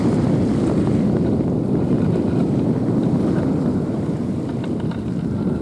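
Wind blowing across the microphone, a steady low rushing noise that rises and falls slightly.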